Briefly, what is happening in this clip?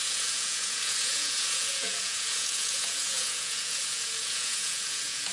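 Shredded chicken, asparagus and carrots sizzling in a cast-iron skillet while a wooden spoon stirs and scrapes through them.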